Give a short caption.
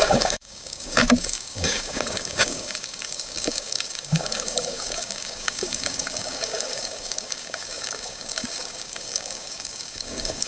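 Muffled underwater sound of water swirling and gurgling against the camera, with irregular bumps and a few sharp knocks.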